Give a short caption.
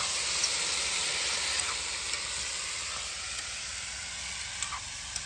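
Fried peas and tomatoes sizzling in a hot kadhai while a ladle stirs them, with a few sharp clinks of the ladle on the pan.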